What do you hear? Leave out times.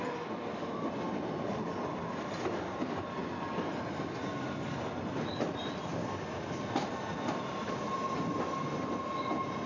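MBTA Red Line subway cars rolling slowly round a curve into the station close by, with a steady rumble of steel wheels on rail.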